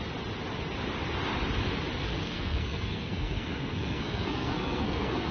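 Steady rush of surf breaking on a beach, swelling a little about one and a half seconds in and again near the end.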